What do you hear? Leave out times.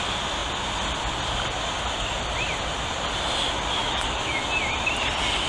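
Steady outdoor background rumble and hiss, with a few faint bird chirps here and there.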